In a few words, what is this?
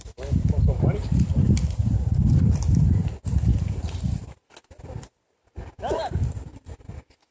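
wind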